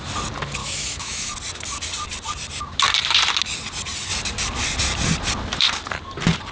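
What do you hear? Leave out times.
Aerosol spray can in use: scattered sharp clicks and knocks.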